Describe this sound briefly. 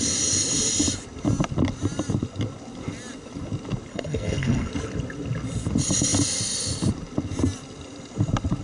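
Scuba diver breathing through a regulator underwater.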